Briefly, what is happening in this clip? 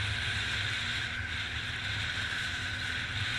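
ATV engine running under load through snow, its note rising and falling.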